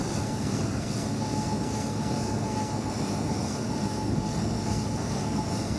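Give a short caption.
Brush-roller potato washing machine running: rotating brushes churning potatoes under water sprays, an even, unbroken rush of machine and spray noise with a faint steady whine.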